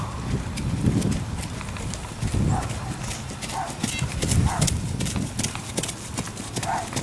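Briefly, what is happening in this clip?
Horse's hoofbeats on a gravel lane as it is led in hand, a series of irregular thuds and small clicks.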